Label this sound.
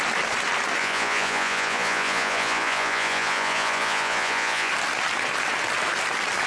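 applause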